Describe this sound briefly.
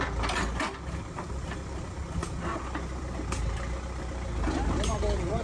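Backhoe loader's diesel engine running with a hydraulic breaker hammer working into rock, with irregular knocks and scraping from the chisel and rubble.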